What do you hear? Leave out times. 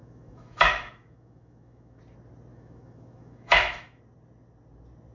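Large kitchen knife chopping carrots on a cutting board.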